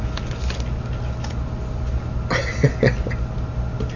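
A trading card and its clear plastic sleeve being handled over a steady low hum. A few short clicks and a soft thump come about two and a half to three seconds in.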